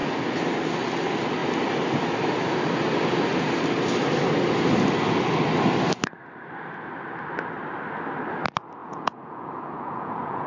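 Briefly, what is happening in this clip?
Loud roar of an F5 tornado's wind buffeting the microphone, scattered with sharp clicks and knocks of flying debris.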